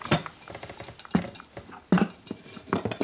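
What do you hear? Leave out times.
Dishes and platters being set down on a wooden table.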